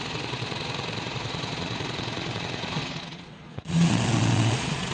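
Owner-type jeep's engine running steadily, with a short dip in the sound a little past three seconds in that ends in a sharp click.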